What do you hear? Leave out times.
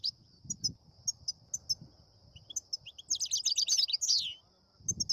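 European goldfinch twittering: repeated bursts of rapid buzzy trills and short high chirps, over a steady high-pitched hiss.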